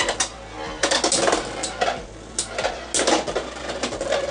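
Two Beyblade X spinning tops, Night Shield on a 9-60 Gear Needle bit against Phoenix Wing, spinning and colliding in a plastic stadium. Clusters of sharp clacks from the hits come about a second in and again around three seconds in, with rattling and scraping between them.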